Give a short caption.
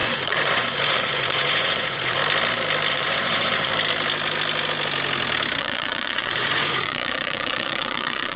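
Cold car engines in deep frost.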